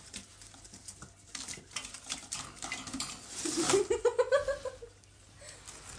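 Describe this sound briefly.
Light clattering and sharp knocks of small objects in a marmoset's cage.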